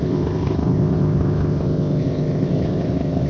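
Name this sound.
engine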